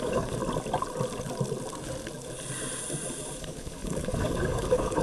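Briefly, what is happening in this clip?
A scuba diver breathing through a regulator, heard underwater: a short hiss of inhalation.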